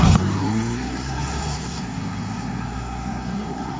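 A vehicle engine pulling hard under acceleration, its pitch climbing steadily, dipping briefly about two seconds in, then climbing again. It follows a louder burst of noise that cuts off sharply half a second in.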